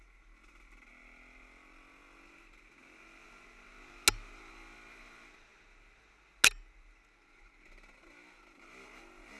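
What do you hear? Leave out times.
Off-road motorcycle engine riding a rough dirt trail, its revs rising and falling again and again, with a few sharp knocks and clatter, two close together early and two more later on.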